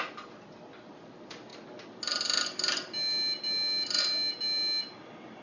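An ASRock motherboard's POST beeper giving four short, high-pitched beeps in quick succession about midway through. This is a failed-POST error code that the board's documentation does not list, later traced to a faulty RAM stick.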